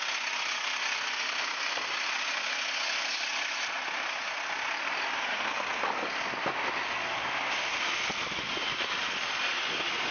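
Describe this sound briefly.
Mack LEU garbage truck with a Labrie side-loader body running at the curb: a steady engine and hydraulic noise with a faint high whine that rises and falls. A few sharp knocks come through.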